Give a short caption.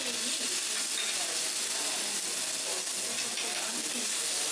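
Food sizzling on a teppanyaki iron griddle, with metal spatulas scraping and tapping on the hot plate now and then.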